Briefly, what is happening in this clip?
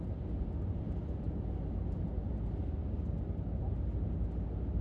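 Steady low road-and-engine rumble heard inside the cabin of a 2018 Dodge Grand Caravan minivan cruising on a highway.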